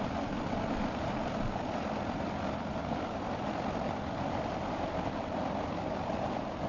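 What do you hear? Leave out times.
Heavy self-propelled harvest machinery running in a chicory field: the engines of a root tipper and a harvester, with no voices.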